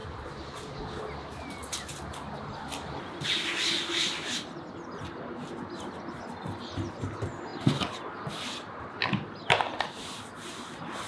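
Chickens, with a brief flurry of wing flapping about three seconds in. After that come light knocks and rubbing from hands pressing dough on a floured wooden board and a rolling pin working it.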